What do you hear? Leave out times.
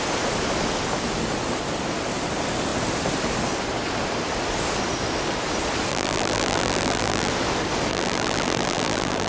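Steady rush of ocean waves and wind, swelling and easing slowly.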